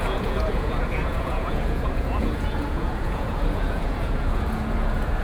Participation in protest crowd, Student sit-ins in the alley
Binaural recordings, Sony PCM D100 + Soundman OKM II